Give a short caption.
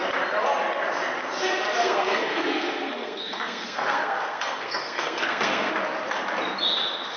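Table tennis ball clicking repeatedly off the rubber paddles and the table in rallies, each hit a short sharp ping.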